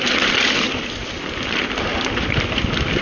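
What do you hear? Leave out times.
Mountain bike rolling fast down a rough dirt trail: a steady crackling rush of tyres on dirt, broken by sharp rattles and knocks from the bike over bumps.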